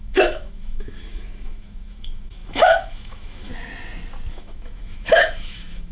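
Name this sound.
hiccup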